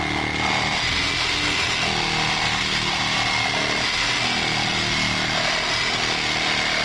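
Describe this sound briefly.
Electric jigsaw, clamped upside down in a vise, running steadily while its blade cuts a circle out of a rubber mud flap, with a steady high-pitched motor whine.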